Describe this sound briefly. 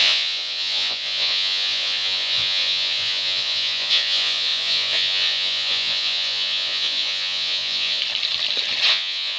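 Pieces of katla fish frying in hot mustard oil in a kadai: a steady, loud sizzle that starts suddenly as the first piece slides into the oil, with a few light pops.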